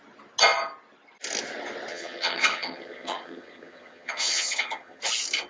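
A ratchet turns jacking bolts threaded into a rust-stuck front brake rotor on a 3rd-gen Toyota Tacoma, pressing it off the hub. Clicking and metallic grinding are followed near the end by several short, loud metallic cracks as the rust bond gives and the rotor works loose.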